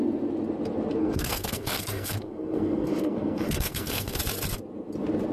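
MIG welder arcing in two short bursts of about a second each, a dense, rapid crackle, over a faint steady hum.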